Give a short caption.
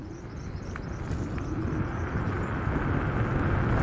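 Wind rushing over a handheld action camera's microphone, with road rumble from an electric scooter riding fast.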